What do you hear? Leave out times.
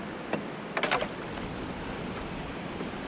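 Fast river water rushing steadily past a canoe, with a few sharp knocks of the paddle and gear against the hull.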